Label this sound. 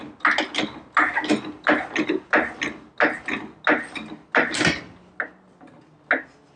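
floor jack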